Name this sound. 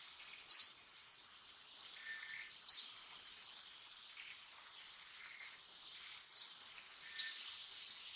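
birds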